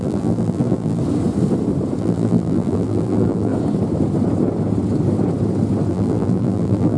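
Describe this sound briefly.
Steady wind noise on the microphone over the low, even rumble of a passenger ferry's engines as the ferry manoeuvres in to berth at a pier.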